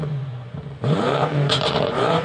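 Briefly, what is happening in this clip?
BMW F90 M5's 4.4-litre twin-turbo V8 free-revved at standstill through the factory M Sport exhaust.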